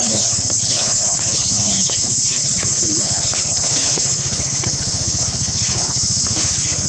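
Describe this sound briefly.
A steady, high-pitched chorus of insects over a low steady hum, with scattered faint clicks.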